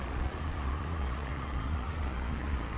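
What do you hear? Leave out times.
Steady outdoor background noise, a low rumble with an even hiss over it.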